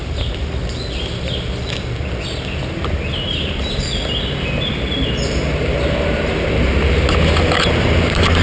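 Small birds chirping in the park trees over a steady low rumble from the moving camera, with a few sharp knocks near the end.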